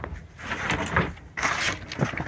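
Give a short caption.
Hands rummaging through curbside trash: plastic bags rustling and crinkling and objects shifting in a plastic bin, in irregular bursts.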